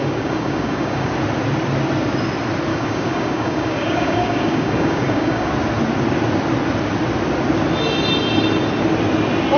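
Steady low background rumble, with faint short squeaks of a marker pen writing on a whiteboard about three and a half seconds in and again near the end.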